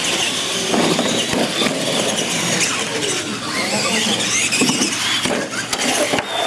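R/C monster trucks racing across a concrete floor, their electric motors whining and sweeping up and down in pitch, with tyre squeal.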